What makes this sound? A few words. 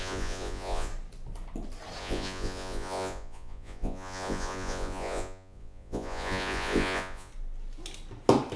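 cardboard boxes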